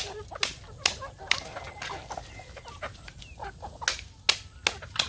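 Small hammer cracking snail shells on a log in sharp knocks, about two a second, with a short lull midway. Chickens cluck close by.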